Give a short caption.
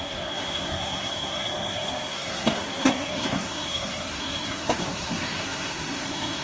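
Industrial induction heating furnace line running: a steady machine noise with a low hum and a thin high steady whine.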